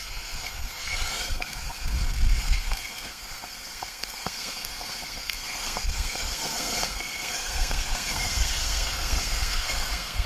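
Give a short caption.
KTM Freeride E electric dirt bike riding over a loose gravel trail: a steady hiss of tyres on stones with scattered knocks and rattles, and irregular low rumbling surges from wind on the helmet-mounted microphone. No engine note.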